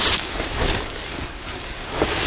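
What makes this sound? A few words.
footsteps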